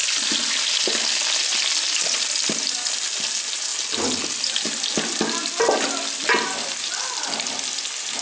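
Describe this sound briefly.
Potatoes and sliced onions sizzling steadily in a steel saucepan as they are stirred with a wooden spoon.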